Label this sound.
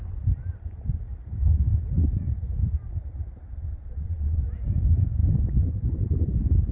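wind noise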